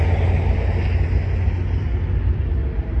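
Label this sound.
train horn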